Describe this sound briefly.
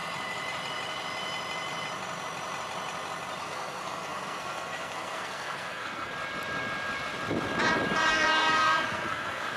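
Freight train of empty flatcars rolling past, a steady rail-and-wheel noise with a few faint high-pitched whines.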